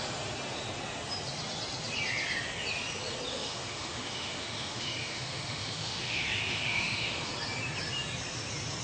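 Forest ambience: several birds calling and chirping here and there over a steady background hiss.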